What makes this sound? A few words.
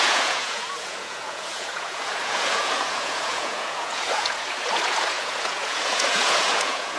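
waves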